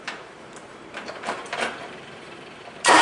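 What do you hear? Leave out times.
Electric starter cranking the Kawasaki FD620D V-twin engine of a John Deere 6x4 Gator.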